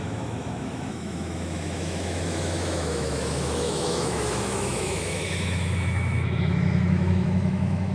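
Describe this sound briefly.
Street traffic.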